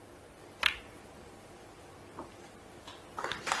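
Snooker cue tip striking the cue ball with one sharp click about a second in, then the cue ball meeting a red with a much fainter click a second and a half later. A few faint sounds follow near the end.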